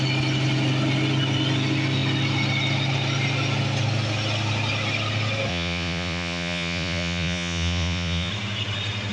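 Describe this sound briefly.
Diesel engines of heavily loaded Mitsubishi Fuso trucks labouring at low speed up a hill, a steady drone.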